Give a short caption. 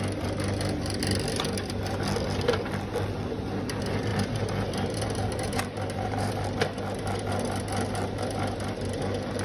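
Paper pencil making machine running: a steady electric-motor hum under the turning rolling drum, with occasional sharp clicks and a light rattle of rolled pencils.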